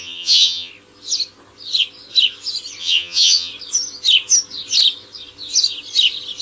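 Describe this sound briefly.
Several Eurasian tree sparrows chirping.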